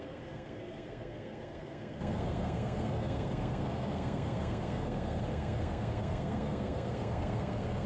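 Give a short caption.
Steady rushing in-flight noise of jet aircraft heard from inside the cockpit.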